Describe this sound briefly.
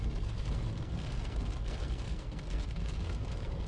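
Heavy rain falling on a car's roof and windshield, heard from inside the cabin as a steady, dense hiss over the low rumble of the car driving on a flooded road.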